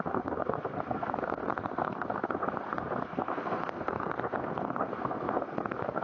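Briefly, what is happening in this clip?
Wind buffeting the camera microphone over water rushing along the hulls of a Hurricane 5.9 catamaran sailing fast, with many small ticks of spray hitting the camera.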